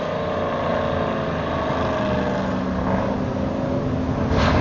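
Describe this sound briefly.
Audi RS6 C7's twin-turbo 4.0 V8 through a Milltek straight-pipe exhaust, very loud.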